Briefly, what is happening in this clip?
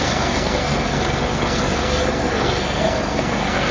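Coast Guard MH-65 Dolphin helicopter running on the ground, its twin turboshaft engines and main rotor turning steadily, with a steady high whine over the rotor noise.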